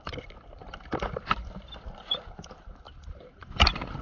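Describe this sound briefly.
Scuba diver breathing through a regulator underwater.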